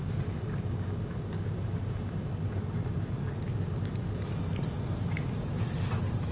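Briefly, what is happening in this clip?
Kittens eating wet canned cat food from a steel bowl: faint wet chewing with scattered small clicks, over a steady low hum.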